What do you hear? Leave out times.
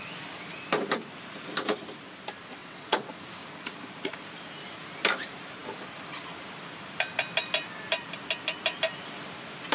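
Hand-cranked manual coffee grinder grinding beans, a steady gritty crunching.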